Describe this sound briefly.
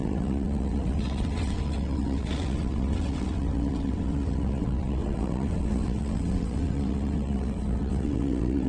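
Sany SY215C excavator's diesel engine running steadily, heard from inside the cab.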